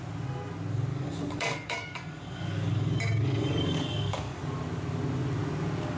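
Steel utensils clinking and scraping against a kadhai as a bowl of ground spices is tipped in and stirred with a steel spatula, with a few sharp ringing metal clinks about one and a half and three seconds in. A steady low hum runs underneath.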